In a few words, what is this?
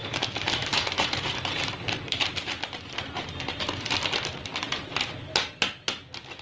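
plastic bag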